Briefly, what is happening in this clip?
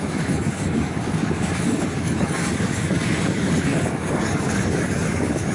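Wind buffeting the microphone and the steady running rumble of a passenger train, heard from an open carriage window.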